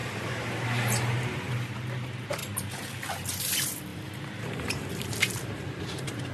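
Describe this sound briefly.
A soapy wash mitt squishing and rubbing over a car's wet, foamed paintwork and wheel during a hand wash, with scattered clicks.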